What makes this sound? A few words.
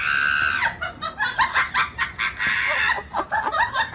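human voice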